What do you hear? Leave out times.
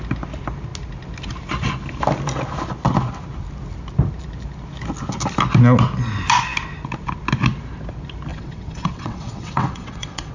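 Flush side cutters nibbling away the edge of a plastic project box in sharp, irregular snips, with clicks and rattles of the plastic case being handled.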